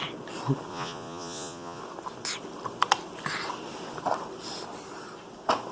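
Irregular soft taps, clicks and rustles of a capuchin monkey batting a fuzzy toy against a person's face and mouthing it, close to the microphone.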